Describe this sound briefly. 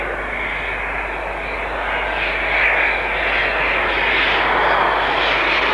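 CF-18 Hornet fighter jets flying past, the steady noise of their twin turbofan engines.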